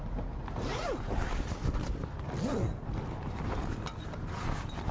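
Zip being drawn along the canvas wall of an inflatable camper-trailer air annex in about four rasping pulls, with the canvas rustling and scraping as it is pulled into place.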